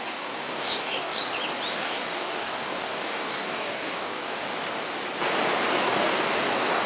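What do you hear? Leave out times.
Mountain stream flowing, a steady rushing hiss of water.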